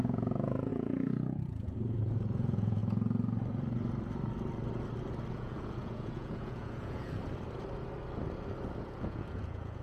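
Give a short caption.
Motor scooter engine running with road and wind noise, heard from the rider's seat.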